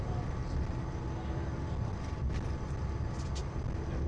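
Walt Disney World Mark VI monorail train running along the beam, heard from inside the cabin: a steady low rumble with two heavier thumps, one about halfway through and one near the end.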